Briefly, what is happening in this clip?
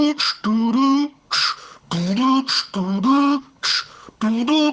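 A man's voice making a rhythmic beatbox-style tune with his mouth: short hummed notes that slide up in pitch, alternating with hissing cymbal-like 'ts' sounds in a steady repeating pattern.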